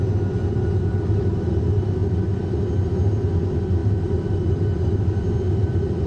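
Airbus A320 full flight simulator's cockpit sound: a steady engine and airflow drone with a strong low hum and a few faint high whining tones, as on approach to the runway.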